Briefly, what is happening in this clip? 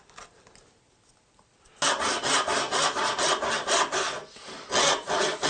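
A hand file worked back and forth over a wooden plane tote, shaping a glued-on repair block for the broken horn into shape.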